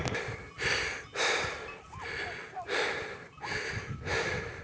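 Hard, rhythmic breathing close to the microphone, a loud breath roughly every two-thirds of a second.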